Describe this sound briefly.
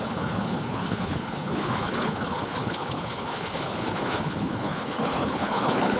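Road vehicles driving up a bend on a hill road.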